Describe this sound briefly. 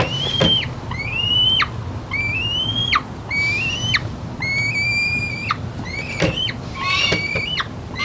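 Young tiercel northern goshawk (albidus × atricapillus white goshawk) in down, calling over and over.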